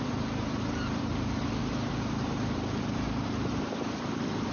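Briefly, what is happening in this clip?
Engine of the wooden waterbus Tuula II running steadily underway, a constant low drone.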